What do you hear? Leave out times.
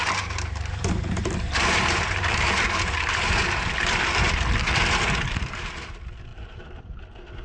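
Freshwater snails tipped from a plastic basket into an aluminium bowl of water and washed by hand. Their shells clatter against each other and the bowl amid splashing water.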